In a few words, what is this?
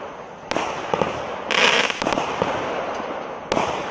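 firework cake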